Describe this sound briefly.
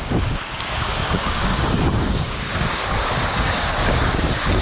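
Strong wind buffeting the microphone, with choppy waves slapping around a canoe.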